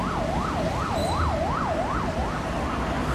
Traffic Sound
Zoom H4n +Rode NT4